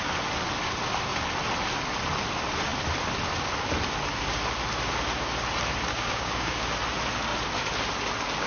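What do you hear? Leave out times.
Fountain jets splashing steadily into a shallow basin: a continuous patter of falling water.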